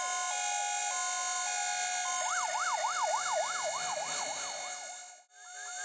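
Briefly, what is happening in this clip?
Several fire-engine sirens sounding at once.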